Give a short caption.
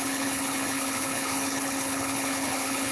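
Master Chef Elite electric blade coffee grinder running, its stainless steel blade grinding whole coffee beans with a steady motor hum and a rattling whir.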